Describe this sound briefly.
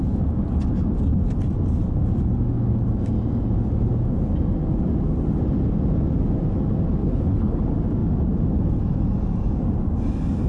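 Steady engine and tyre rumble of a car driving at highway speed, heard inside the cabin.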